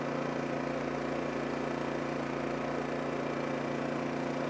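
A small engine running at a steady idle, an even hum that does not change.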